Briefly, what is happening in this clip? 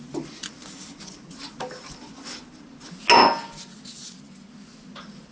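Metal parts clinking and rattling as an aluminium carburetor adapter plate is worked onto threaded mounting posts by hand.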